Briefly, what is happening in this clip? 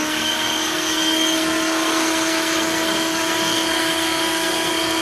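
Benchtop table saw running as it resaws a pallet board in half along the fence.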